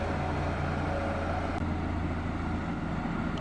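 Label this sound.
motor grader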